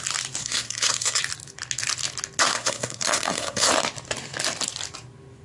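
Foil wrapper of a hockey card pack crinkling and tearing in irregular bursts as it is handled and opened. It stops a little after five seconds in.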